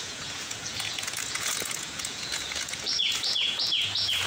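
A bird calling in a fast series of short, high notes that slide downward, a higher and a lower note in turn, about three pairs a second, starting about three seconds in.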